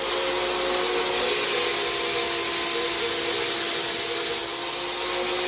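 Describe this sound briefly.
HVLP turbine paint sprayer running with a steady whine, while the spray gun is triggered on and off repeatedly.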